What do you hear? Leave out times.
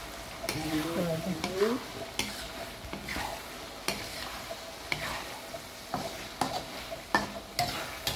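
Shrimp, chicken liver and gizzard frying in red chili sambal in a pan while being stirred: a steady sizzle with frequent short clicks and scrapes of the stirring utensil against the pan.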